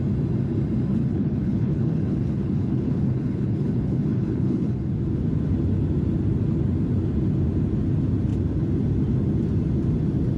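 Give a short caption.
Cabin noise of a Boeing 777-300ER in flight.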